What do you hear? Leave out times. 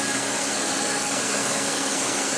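Matsuura RA1 CNC vertical machining center powered up and running, a steady whir with a constant low hum and a faint high whine that comes and goes.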